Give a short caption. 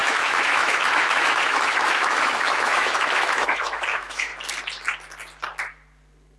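Audience applauding.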